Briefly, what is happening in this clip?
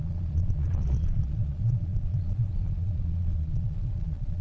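Steady low rumble and faint hum inside a ropeway gondola cabin running along its cable.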